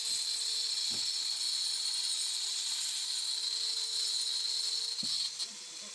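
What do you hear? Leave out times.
A power tool cutting or drilling into a concrete hollow-block wall for electrical wiring, running loud and steady with its motor pitch wavering under load.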